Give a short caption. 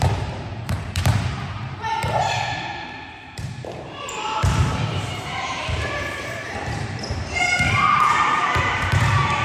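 Volleyballs bouncing and being struck on a hard gym court, a string of sharp impacts at irregular intervals, with voices in the background.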